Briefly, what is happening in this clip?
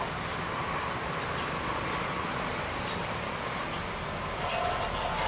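Road traffic noise, with vehicles running steadily.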